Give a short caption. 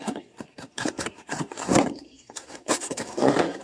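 A phone being handled and set down.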